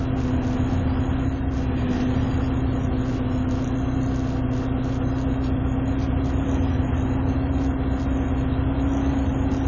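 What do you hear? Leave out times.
Moskvitch 412's four-cylinder engine, heard from inside the car, running hard under throttle while the car moves.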